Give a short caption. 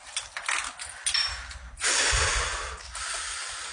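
A man breathing hard close to the phone's microphone: a run of short breaths.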